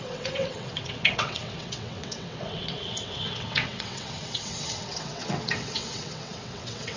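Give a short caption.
Batter-coated chicken drumsticks deep-frying in hot oil.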